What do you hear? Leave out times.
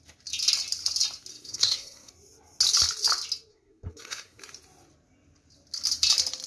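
Dry dirt clods crushed and crumbled by hand in a perforated metal bowl: a gritty crackling with powder sifting and pattering onto the metal, coming in bursts with short pauses.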